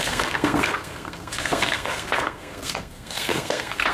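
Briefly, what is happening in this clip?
Magazine pages being turned and handled by hand: a run of irregular crisp paper swishes and rustles.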